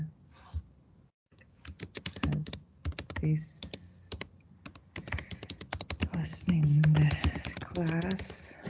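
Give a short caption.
Typing on a computer keyboard: rapid keystrokes in bursts.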